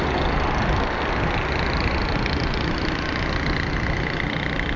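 Steady road noise from a moving motorcycle in city traffic: a constant rush of wind and engine noise, with a dump truck running close alongside near the start.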